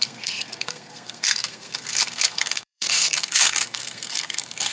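Shiny foil wrapper of an SP Authentic hockey card pack being torn open and crinkled by hand: a run of short, irregular crackling rips. The sound cuts out briefly about three seconds in.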